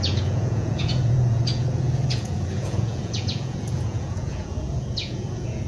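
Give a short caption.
A motor vehicle passes by.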